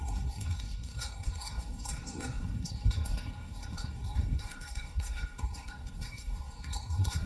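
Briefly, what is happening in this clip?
A flock of sheep on the move, a few sheep bleating now and then, with a bell on one of the animals ringing. A steady low rumble lies under it all.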